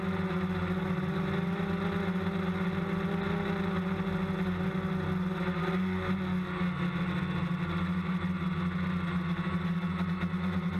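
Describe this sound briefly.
Multicopter's propellers and electric motors droning steadily, picked up by its onboard camera; the pitch wavers slightly as it holds its hover.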